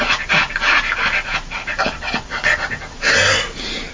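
A man's breathless laughter: short, faint, breathy gasps, with one louder gasp about three seconds in.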